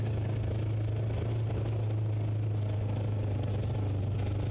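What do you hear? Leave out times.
Side-by-side UTV's engine running steadily as it drives along a dirt trail, a loud, even drone heard from inside the cab.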